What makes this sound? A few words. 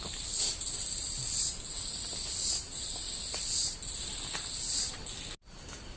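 insects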